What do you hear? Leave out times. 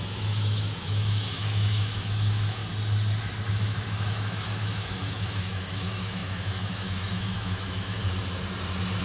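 Twin turboprop engines of a Jetstream 41 running steadily as the airliner taxis after landing.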